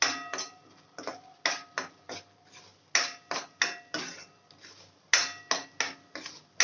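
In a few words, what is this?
spoon on pan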